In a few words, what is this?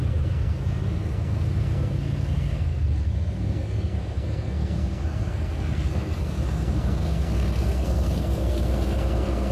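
motorcycle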